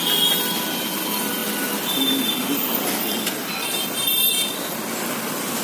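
Steady roadside traffic noise: a continuous din of passing vehicles, with a few brief high tones over it.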